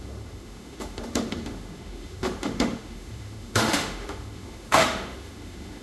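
Kitchenware knocking and clattering as sliced onions are tipped from a bowl into a frying pan: a run of light knocks, then two sharper, louder knocks about four and five seconds in.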